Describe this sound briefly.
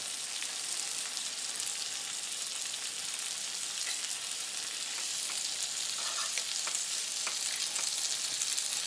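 Tandoori-marinated chicken leg pieces sizzling steadily in oil in a nonstick frying pan, with occasional taps and scrapes as a wooden spatula turns the pieces.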